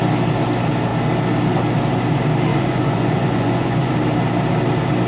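A steady mechanical hum with a constant low drone, unchanging in level.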